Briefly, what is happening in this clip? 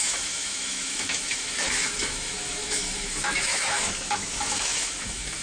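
Steam locomotive No. 190's cab.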